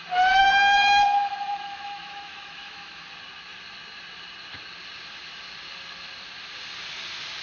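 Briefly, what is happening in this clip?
GWR Manor-class 4-6-0 No. 7820 Dinmore Manor sounding its steam whistle.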